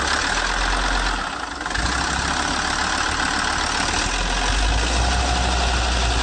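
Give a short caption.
Five-cylinder diesel engine running.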